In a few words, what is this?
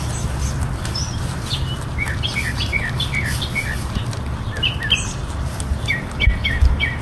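bird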